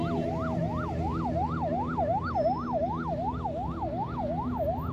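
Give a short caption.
Airport fire trucks' sirens.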